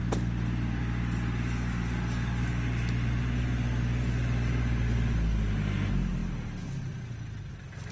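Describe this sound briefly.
A farm machine's engine running steadily.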